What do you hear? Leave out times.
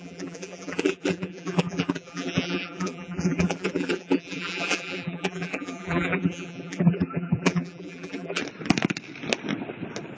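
Fireworks going off: irregular sharp bangs and crackles all through, over a hubbub of voices.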